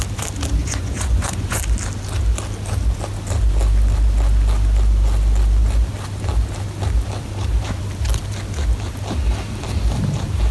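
A rabbit crunching raw cauliflower: quick, crisp bites and chewing clicks, thicker at the start and near the end and sparser in the middle. A low rumble runs underneath and is loudest from about three and a half to five and a half seconds in.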